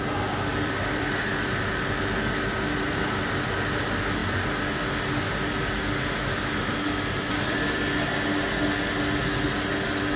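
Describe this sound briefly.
Wire EDM machine running a cut, with working fluid flushing steadily from the upper wire guide onto the steel workpiece over a constant machine hum.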